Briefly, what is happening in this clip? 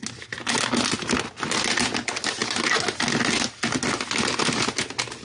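Paydirt bag crinkling while dry gravel and sand pour from it into a plastic classifier.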